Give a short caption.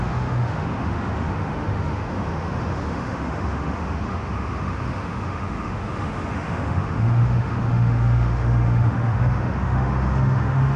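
Steady road traffic noise.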